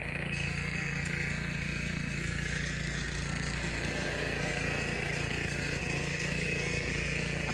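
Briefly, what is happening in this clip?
1973 Snapper snowblower's engine running steadily while it clears snow.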